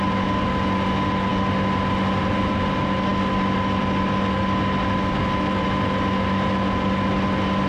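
Krone EasyCut F 320 M front disc mower running at working speed on a John Deere 6400 tractor while cutting grass: a steady, unbroken mechanical drone of the spinning cutter discs and the tractor engine, with a constant high whine over it.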